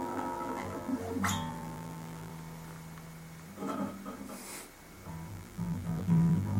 Pavia, Italy - randomly playing guitar stings
Boy casually playing with guitar stings